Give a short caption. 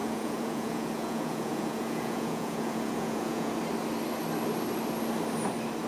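JR Kyushu KiHa 40-series diesel railcar pulling slowly into a station platform. Its diesel engine runs with a steady low hum over a broad rumble.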